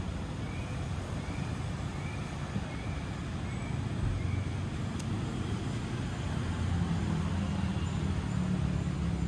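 Steady rumble of road traffic, with a bird chirping over it about twice a second through the first half.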